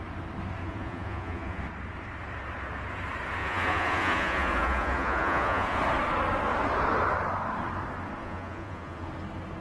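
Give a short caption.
John Deere 7530 tractor's six-cylinder diesel engine running steadily under load, pulling a reversible plough.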